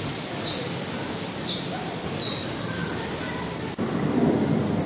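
Small songbirds chirping and trilling in quick, high phrases. The birdsong stops abruptly about four seconds in, leaving a faint low background hum.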